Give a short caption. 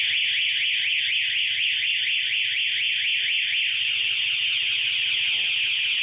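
Aftermarket motorcycle anti-theft alarm siren on a Yamaha Fino fuel-injected scooter, set off from the remote's lock button as in a theft.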